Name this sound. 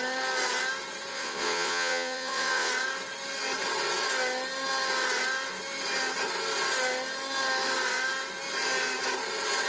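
CNC router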